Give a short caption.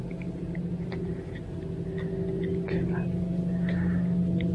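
Hands unhooking a small crappie: faint scattered clicks and light rustles.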